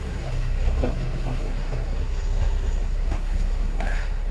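A vehicle engine idling with a steady low rumble, joined by a few short knocks.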